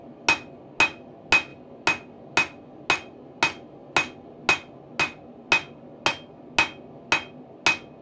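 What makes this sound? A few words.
hammer on anvil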